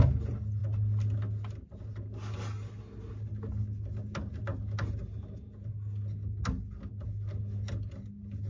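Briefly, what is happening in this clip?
A small screwdriver clicking and scraping on the screws and plastic front cover of a Bambu Lab X1C print head as the two head screws are backed out. Scattered sharp clicks and rubbing play over a steady low hum.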